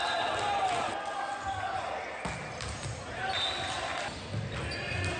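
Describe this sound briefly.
Live sound of an indoor volleyball game in a large gym: players call out and shout, and the ball is struck and hits the floor, all echoing in the hall.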